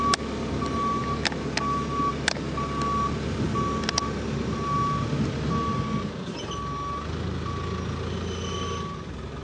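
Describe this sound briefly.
A JCB 535-140 telehandler's diesel engine running under way.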